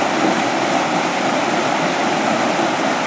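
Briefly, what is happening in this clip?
Whitewater rushing steadily as a stream pours through a small concrete weir and churns in the rapids below it.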